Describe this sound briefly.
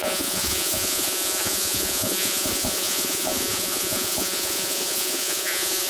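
Sliced red onion and garlic sizzling steadily in hot olive oil in a frying pan, stirred with a wooden spatula that knocks sharply against the pan a few times.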